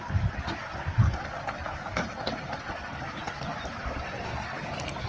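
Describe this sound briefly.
Water pouring steadily from the open end of a PVC pipe into an earthen irrigation ditch, with a few soft thuds and scrapes of a shovel working wet soil.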